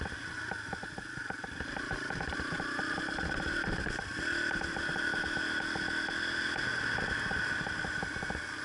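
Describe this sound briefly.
Yamaha TT-R125 dirt bike's single-cylinder four-stroke engine running at steady trail speed, heard from the rider's helmet, with many short knocks and rattles from riding over rough ground.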